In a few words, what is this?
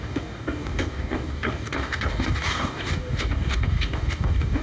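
footsteps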